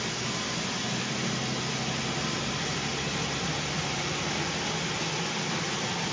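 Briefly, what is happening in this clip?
Diesel engine of a Scania N230UB single-decker bus running steadily, heard from inside the saloon together with the bus's road and body noise.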